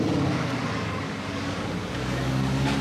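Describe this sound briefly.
Tuned drift car engines.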